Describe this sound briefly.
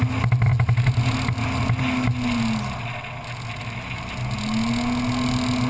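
Engine of an open off-road vehicle pulling over sand.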